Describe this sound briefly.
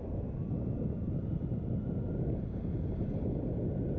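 Airflow buffeting the camera's microphone in paraglider flight: a loud, steady low rushing and rumbling of wind.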